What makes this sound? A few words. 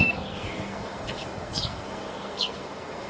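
birds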